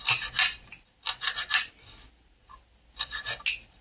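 A knife chopping fresh green herbs on a wooden cutting board: three short runs of quick, crisp cuts, a few strokes each, with brief pauses between.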